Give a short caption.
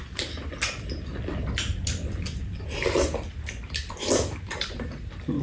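Two people eating at a table: quiet chewing and mouth sounds, with spoons and chopsticks scraping and clicking against ceramic bowls.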